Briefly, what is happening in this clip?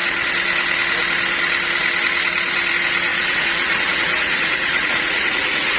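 Band sawmill running steadily without cutting, its drive and blade giving a constant hum with a high whine. A few short knocks come as the teak log is shifted onto the carriage.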